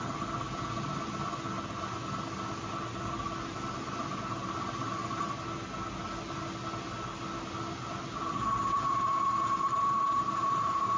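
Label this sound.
lathe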